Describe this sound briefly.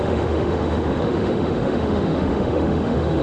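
Steady drone of a light aircraft's engine and rushing air, heard from inside the cockpit in flight.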